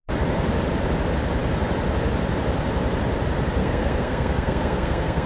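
Mountain river rushing over boulders in white-water rapids: a steady, even rush of water that starts abruptly just after the opening.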